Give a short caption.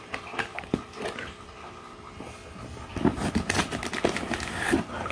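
Plastic fish bags and a styrofoam shipping box being handled: scattered clicks and crinkles.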